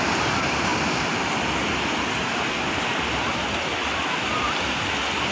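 Sea surf breaking and washing in over a flat sandy beach: a steady rushing hiss of waves and shallow water.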